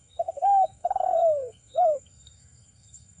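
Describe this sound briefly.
Spotted dove cooing.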